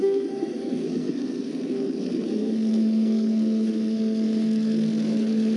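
Engine of an old car running as it drives up and comes to a stop, settling into a steady idling hum a little under halfway in and growing slightly louder.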